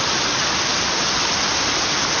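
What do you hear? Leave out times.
Steady rushing of a mountain stream, a constant wash of water noise with no breaks.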